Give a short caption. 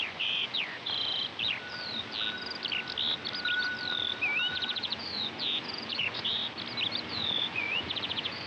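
Birds singing: a string of short chirps and whistled notes.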